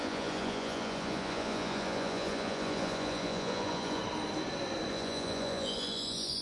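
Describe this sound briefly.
Berlin U-Bahn class HK train rolling into the station with a steady rumble of wheels on rail.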